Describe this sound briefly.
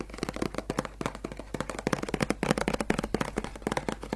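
Objects being handled close to the microphone for ASMR.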